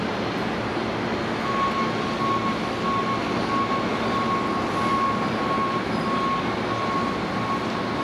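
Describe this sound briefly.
Boeing 747-400's four Rolls-Royce RB211 turbofans running at taxi power.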